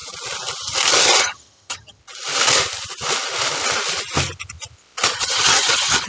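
Tissue paper crinkling and rustling as hands pull it open around a wrapped parcel, in three stretches of rustling with short pauses between.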